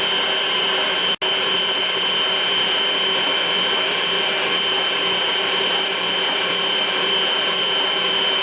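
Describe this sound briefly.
Kenmore Elite Ovation stand mixer motor running, a steady high whine as it beats pound-cake batter.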